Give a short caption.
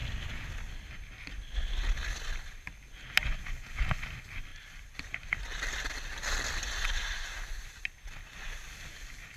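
Skis swishing through deep, soft snow in a run of turns, each turn a hiss that swells and fades, over a low rumble of wind on the microphone. A few sharp knocks come through.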